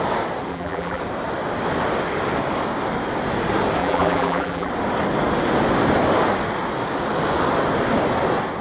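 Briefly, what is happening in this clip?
Small sea waves breaking and washing up a sandy beach.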